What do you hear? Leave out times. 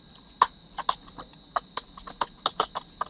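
Computer keyboard typing.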